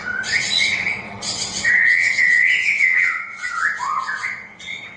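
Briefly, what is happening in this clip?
Straw-headed bulbul (cucak rowo) singing: fast, rich warbling phrases that leap up and down in pitch.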